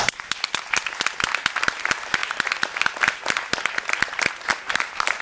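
Audience applauding: many quick, irregular, overlapping hand claps, starting a moment in.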